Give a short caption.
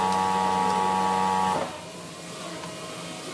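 Sliding panel table saw running and cutting wooden boards, its sound changing with each pass through the wood.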